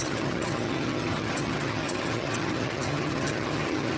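Soft, sticky clicks of oiled hands pressing and patting rice-flour dough, short and irregular, over a steady low hum.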